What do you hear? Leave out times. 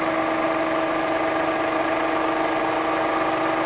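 Milling machine spindle motor, driven through a VFD, running steadily: an even hum with several unchanging tones.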